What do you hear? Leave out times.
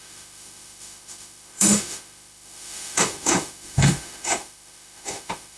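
Wooden cabinet doors of a handmade TV stand being shut and opened, giving separate knocks and clicks.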